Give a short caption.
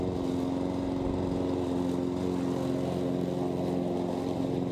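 Hyundai petrol rotary lawn mower running steadily while it is pushed across the lawn, cutting the grass.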